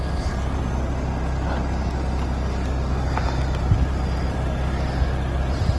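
Mahindra Thar's engine running steadily at low revs as the 4x4 crawls down a rough dirt track, a low drone.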